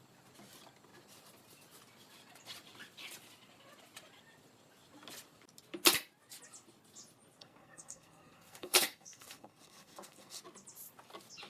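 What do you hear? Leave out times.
Scattered knocks and clicks of pine slats and a metal square being handled and set down on a wooden workbench, some of them sharp.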